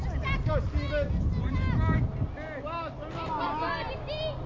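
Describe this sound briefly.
Many voices of players and spectators calling out and chattering at once over a low steady hum.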